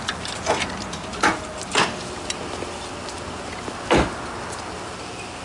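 Car door being handled: a few clicks and knocks, then the door shut with a loud thump about four seconds in.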